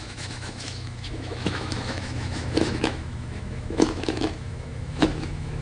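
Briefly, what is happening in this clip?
Hands working a leather boot and a welt strip.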